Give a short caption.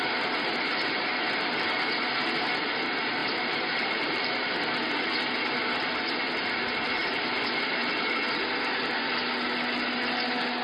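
Small wheat flour milling machine running and grinding wheat: a loud, steady whirring and grinding.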